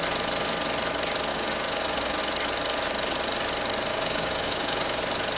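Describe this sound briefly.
Film projector running: a steady, rapid mechanical clatter of the film transport, unchanging throughout.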